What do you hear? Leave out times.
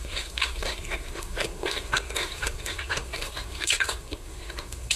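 Close-miked eating sounds: steady chewing with many small crunches, from fresh spicy kimchi and kalguksu noodles.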